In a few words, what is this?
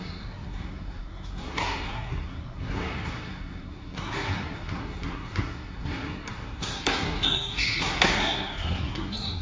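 squash ball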